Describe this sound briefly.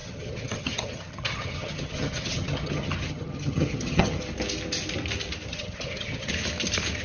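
Light, irregular clicks and patter of five-week-old puggle puppies moving about, their claws and paws ticking on the floor.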